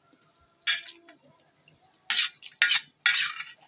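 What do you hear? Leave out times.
Metal spoon scraping and clinking against a stainless steel plate as rice is scooped up.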